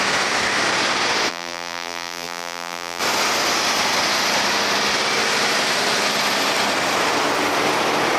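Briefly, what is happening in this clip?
Road traffic driving over a railroad crossing: cars and a school bus passing with engines accelerating and tyres on the pavement.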